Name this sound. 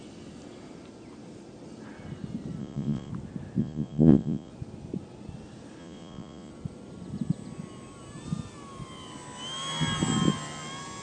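cough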